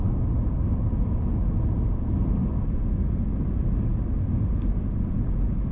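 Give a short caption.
A car being driven at a steady pace, its low road and engine rumble heard from inside the car.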